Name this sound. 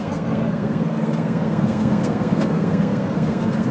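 vehicle interior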